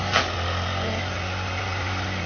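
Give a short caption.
Petrol brush cutter running steadily while cutting long grass.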